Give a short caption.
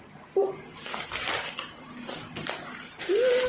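Plastic parcel wrapping rustling and crinkling as it is handled, with scattered taps and clicks.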